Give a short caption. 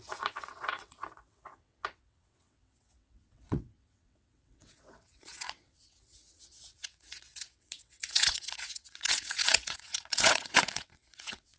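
A baseball card pack's wrapper being torn open and crinkled by hand.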